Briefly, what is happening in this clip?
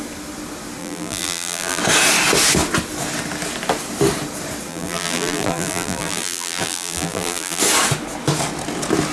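Cardboard box being handled and opened by hand: flaps and box walls rubbing and scraping in several bursts, with scattered taps and knocks, over a steady faint hum.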